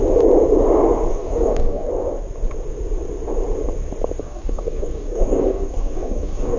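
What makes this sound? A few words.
underwater noise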